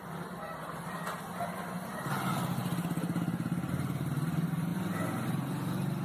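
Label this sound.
vehicle engine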